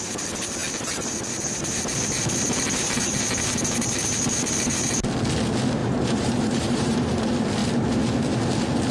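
Road and engine noise of a moving vehicle heard from inside the cabin: a steady rushing sound with a low drone under it. The sound changes abruptly about four and a half seconds in.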